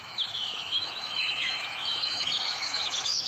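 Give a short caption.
Birds chirping and singing.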